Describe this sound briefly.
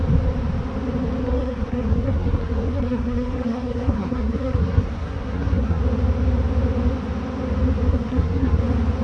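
A large honeybee swarm buzzing steadily, with thousands of bees in the air as the swarm clusters.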